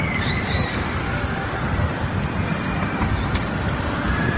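Outdoor background noise: a steady low rumble, with faint short high chirps about half a second in and again about three and a half seconds in.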